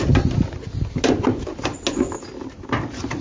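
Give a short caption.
Irregular knocks, clicks and light clatter of parts and tools being handled on an opened washing machine cabinet.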